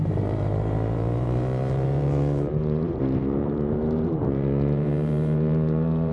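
KTM supermoto motorcycle engine pulling hard out of a corner under full throttle, its pitch climbing steadily. It dips briefly at upshifts about three seconds and four and a half seconds in, then rises again through each gear.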